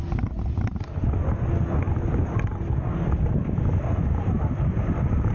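Wind buffeting the microphone of a camera moving along a road, a steady low rumble with a few light clicks.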